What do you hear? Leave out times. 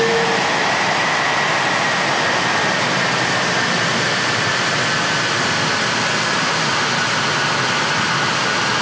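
Lockheed Martin F-22 Raptor's twin Pratt & Whitney F119 turbofan engines running at taxi power.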